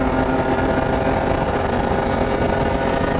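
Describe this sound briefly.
BMW 325is race car's 2.5-litre straight-six running hard at high revs, its pitch climbing slowly.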